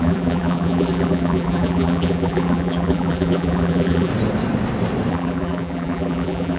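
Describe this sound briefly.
NJ Transit Multilevel passenger coaches rolling past with a steady rumble and short high-pitched squeals.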